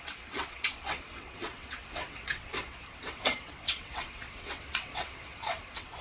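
Eating sounds: irregular crisp crunches of chewing raw vegetables, two or three small clicks a second, with light taps of metal chopsticks on a ceramic plate later on.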